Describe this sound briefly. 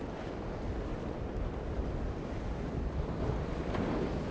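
Wind buffeting the microphone over the wash of waves and boat wakes, with passing powerboat engines running underneath.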